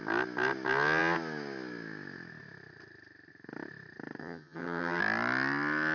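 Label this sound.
dirt bike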